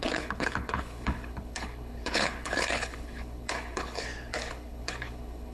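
A metal spoon scraping and tapping inside a colander as drained sausage-and-zucchini filling is scooped out. It makes irregular sharp clicks with a few short scrapes, about two or three a second.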